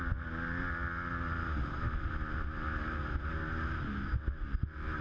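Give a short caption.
Honda dirt bike engine on the race track, heard from the rider's helmet: revs climb and fall again and again as the rider works the throttle and gears, with several short throttle-offs. A steady rushing noise from wind on the helmet microphone runs underneath.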